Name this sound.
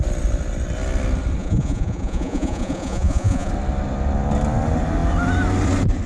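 go-kart engine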